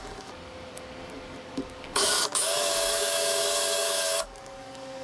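Cordless drill motor running at speed for about two seconds, with a slotted pin holding a strip of sandpaper in its chuck. It starts about two seconds in, cuts out for a moment, runs on, then stops. Light clicks of handling come before it.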